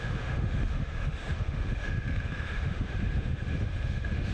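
Electric bench motor spinning an abrasive grinding wheel while the rubber edge of a sneaker sole is pressed against it to round it off. It is a steady, loud drone with a thin high whine running through it.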